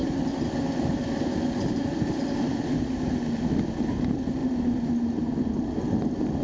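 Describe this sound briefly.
Acura Integra Type R's 1.8-litre four-cylinder VTEC engine pulling hard at speed, heard from inside the cabin with road and wind noise.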